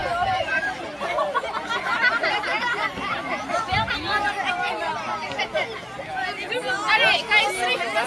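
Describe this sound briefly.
A group of children chattering and calling out together, many voices overlapping, with no clear words.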